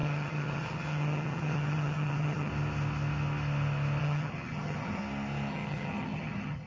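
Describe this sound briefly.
Mother Norwegian Forest Cat purring loudly close to the microphone while her kittens nurse.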